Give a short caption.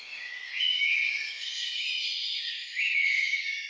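Overlapping high-pitched whistled animal calls: short steady notes that step up and down in pitch, several voices at once.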